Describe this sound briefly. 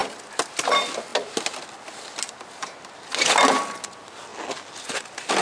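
Steel track links of a Magna Trac mini bulldozer clinking and rattling as the fully slackened track is worked off its sprockets by hand. Irregular clanks and short clattering bursts.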